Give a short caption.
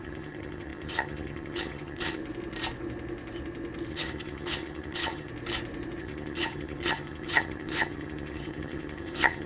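Kitchen knife chopping green onions on a thick end-grain wooden cutting board.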